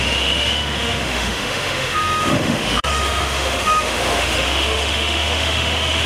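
Diesel engine of a Doosan wheel loader running steadily, with a reversing alarm beeping three times in the middle. The sound drops out briefly just after the second beep.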